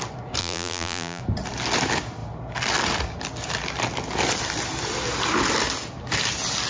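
Thin clear plastic sleeve crinkling and rustling in irregular bursts as it is pulled off a rolled canvas.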